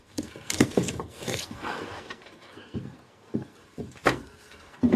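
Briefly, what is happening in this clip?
Split firewood logs knocking and clattering as they are pulled from a pile and handled, a string of irregular wooden knocks and thuds in a small cellar room.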